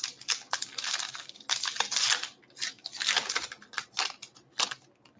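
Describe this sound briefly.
Wrapper of a 2020 Topps Gypsy Queen baseball card pack being torn open and peeled back from the cards.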